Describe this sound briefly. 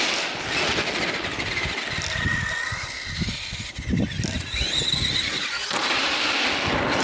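Traxxas Summit electric RC truck driving on ice and snow, its motor and drivetrain whining and rising and falling in pitch with the throttle, in surges that come and go.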